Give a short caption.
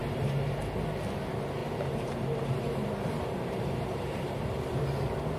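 A steady low mechanical drone, like an engine running, with faint voices of people around it.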